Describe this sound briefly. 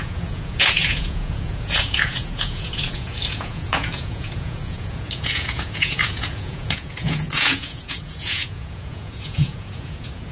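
Small beads pouring out of a plastic piping bag into a glass baking dish of coloured liquid. Scattered clicks and a sharp knock come first.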